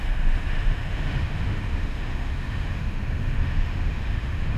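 Wind blowing across the microphone with a low, fluctuating rumble, over the steady wash of ocean surf breaking below.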